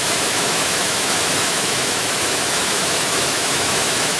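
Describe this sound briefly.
Mountain waterfall, two strands of water pouring down a rock face into a pool, making a loud steady rush.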